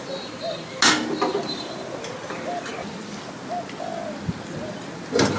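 A sharp metallic clunk about a second in as the cement mixer's drum locks into position, with doves cooing in the background. Near the end the mixer's electric motor switches on and runs with a steady, very quiet hum.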